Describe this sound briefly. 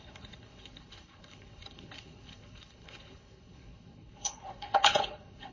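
Light metallic clicks and taps of a hand tool and a brass compression-gauge hose fitting being worked on a diesel engine's cylinder head.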